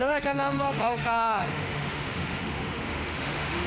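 Steady street traffic noise, with a man's voice briefly at the start.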